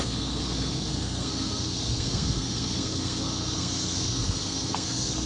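Steady outdoor ambience: low wind rumble on the microphone with a high, even hiss and a faint tick or two.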